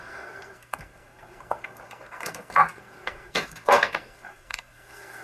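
Hanging cables with metal lugs being handled and knocking together: a few sharp clicks and rattles, the loudest about two and a half and three and a half seconds in, over a faint low hum.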